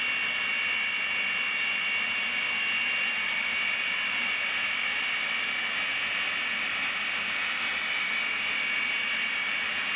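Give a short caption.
Jet engine of the Aftershock jet fire truck running steadily: a loud rushing noise with a high, steady turbine whine.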